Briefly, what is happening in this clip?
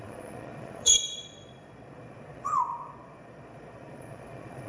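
African grey parrot giving three short calls.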